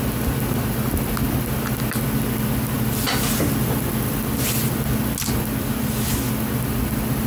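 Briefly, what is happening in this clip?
Steady low hum with a handful of short, sharp clicks scattered at irregular intervals.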